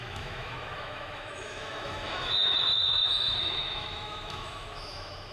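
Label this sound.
whistle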